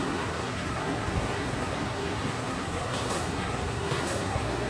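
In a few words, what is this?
machinery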